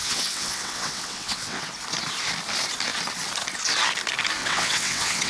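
Cross-country skis sliding and ski poles planting in cold, dry snow: a steady hiss with irregular short crunches and clicks, and one longer swish about three and a half seconds in.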